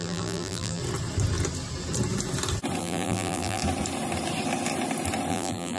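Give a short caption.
Wet fine-grit sandpaper rubbed by hand back and forth along an old carbon-steel butcher knife blade: a steady, scratchy wet rubbing of quick strokes.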